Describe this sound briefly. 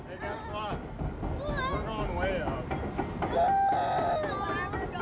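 Excited children chattering, squealing and laughing in high voices, over a steady low rumble from the raft ride.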